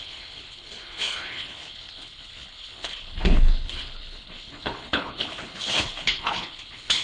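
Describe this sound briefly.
Steel hand tools clinking and scraping as a wrench works on a threaded-rod foot under a milling machine base.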